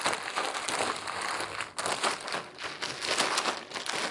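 Clear plastic mushroom grow bag crinkling and rustling as it is shaken and rotated to mix colonized grain into the substrate, with a brief pause about two seconds in.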